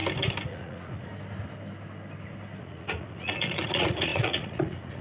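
DEEPA sewing machine stitching in two short runs of about a second each, a fast clatter of needle strokes.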